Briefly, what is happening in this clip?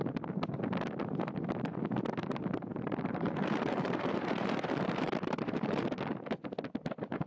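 Wind buffeting the microphone in gusts.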